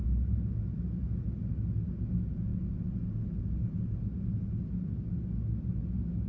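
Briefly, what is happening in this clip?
Airbus A380 cabin noise in the climb after takeoff, heard from a window seat on the upper deck: a steady low rumble of the jet engines and rushing air.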